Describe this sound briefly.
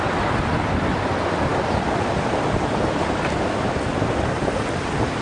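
Wind rushing over the microphone of a Sony Action Camera riding on a moving bicycle, a steady low rumbling noise with no breaks.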